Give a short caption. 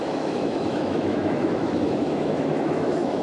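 Freight cars of a mixed freight train rolling past: a steady rumble and clatter of steel wheels on rail, with clicking over the rail joints.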